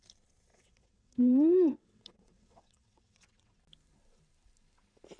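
Close-miked chewing and biting of crispy fried chicken, with faint wet mouth clicks and crackles. About one and a half seconds in comes one short, loud hummed 'mmm' that rises then falls in pitch.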